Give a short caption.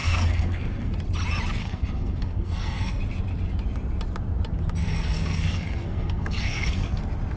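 Hosim 1:10 scale brushless RC truck running on grass: about ten short bursts of hissing motor and tyre noise as it is throttled on and off, over a steady low rumble.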